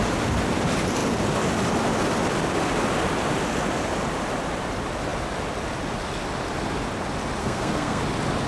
芹壁村, Beigan Township - sound of the waves
Sound of the waves Pat tide dock
Zoom H6 +Rode NT4